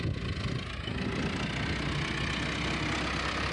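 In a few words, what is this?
tractor engine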